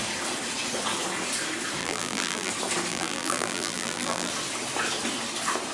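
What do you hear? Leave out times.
Steady rush of running water, with faint voices mixed in.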